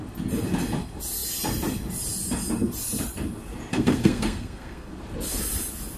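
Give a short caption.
Diesel railcar on the move, heard from inside the carriage: engine running under the rumble of wheels on the rails, with irregular knocks and clatters from the running gear.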